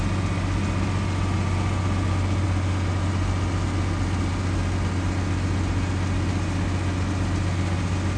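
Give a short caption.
Tractor engine running steadily as the tractor drives along, heard from inside the cab: a steady low drone with a thin, even whine above it.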